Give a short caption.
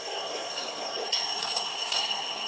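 Steady high-pitched drone of crickets or other insects under a quiet scene, with a few soft scattered clicks and taps.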